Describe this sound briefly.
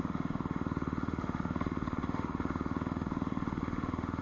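Dirt bike engine running steadily while riding a rough trail, its pitch shifting a little with the throttle, with a few sharp knocks.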